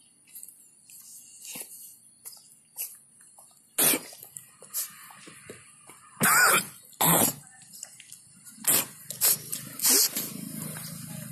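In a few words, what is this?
cough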